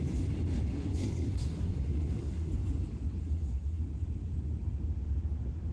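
Loaded container flat wagons of a freight train rolling past on the track: a steady low rumble of wheels on rail, with a few brief high squeaks about half a second in. The rumble eases a little toward the end as the last wagons go by.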